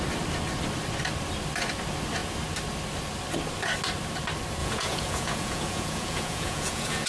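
Irregular small clicks and taps of hand tools and small metal parts on a transistor radio's chassis as its retaining bracket is worked loose, the two loudest clicks near the end. A faint steady low hum runs underneath.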